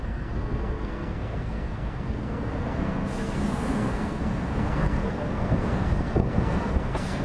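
Steady running noise of a moving sightseeing bus and street traffic, heard from its open upper deck, with a steady low engine hum. Two brief hissing rustles come about three and a half seconds in and near the end.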